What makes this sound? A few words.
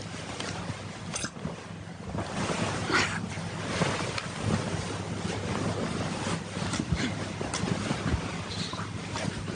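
bedding rustle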